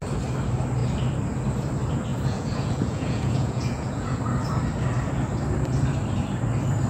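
Hokushin SC-10 16 mm projector switched on and running, a steady low whirring hum from its motor and mechanism. The sound cuts out for a split second twice, shortly after the start and just before the end.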